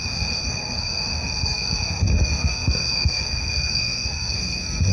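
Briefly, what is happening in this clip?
Steady high-pitched chirring of night insects.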